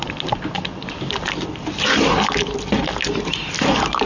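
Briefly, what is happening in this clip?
Wooden spoon stirring yogurt into a thick bean stew in a cast-iron Dutch oven: wet squelching and swishing with scattered short clicks.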